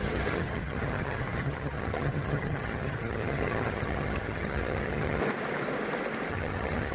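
Shallow, fast river rushing over stones, a steady noise of flowing water. A low rumble under it drops away about three and a half seconds in.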